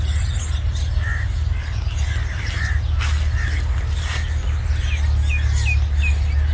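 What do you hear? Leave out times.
Baby myna birds making repeated short calls.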